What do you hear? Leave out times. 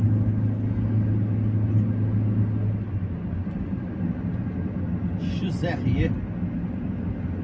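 Engine and road noise heard inside a Fiat Fiorino cab cruising in fourth gear.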